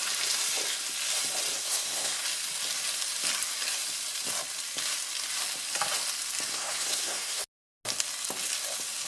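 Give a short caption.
Rice, chicken and onion sizzling in butter in a pan while a wooden spoon stirs and scrapes through them, toasting the rice until it turns translucent.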